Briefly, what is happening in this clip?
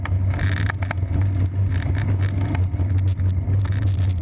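A steady low rumble of road vibration and wind, picked up by a seat-post-mounted camera on a moving bicycle, with a few brief knocks from bumps in the pavement.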